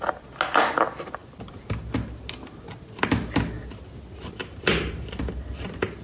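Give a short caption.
Irregular plastic clicks, taps and knocks as the parts and plastic case of a 12 V portable tyre inflator are handled and fitted back together.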